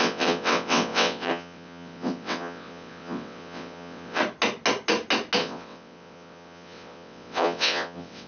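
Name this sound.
chisel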